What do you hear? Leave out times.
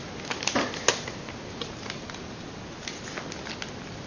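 Kami origami paper crinkling and crackling in the hands as a folded model is pinched and shaped, with irregular crisp crackles scattered throughout.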